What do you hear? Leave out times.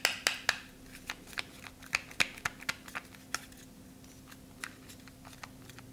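Hands handling an NVMe SSD enclosure.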